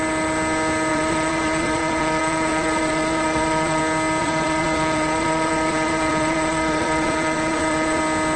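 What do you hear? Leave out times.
Electric motor and propeller of a Skywalker FPV plane running at a steady cruise throttle: a constant whine of several fixed tones over an even hiss, unchanging throughout.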